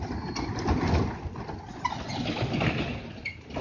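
A Hino three-axle box truck's diesel engine and tyres passing close while it takes a sharp bend: an uneven rumble, loudest about a second in, with a few short high squeaks.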